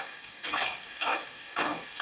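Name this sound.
spatula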